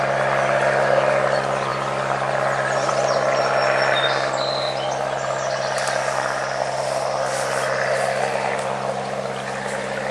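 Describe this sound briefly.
Frog chorus rising and falling in waves over a steady low hum.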